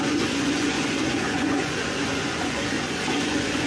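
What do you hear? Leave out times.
Water running steadily from a bathroom sink tap while a face is rinsed over the basin.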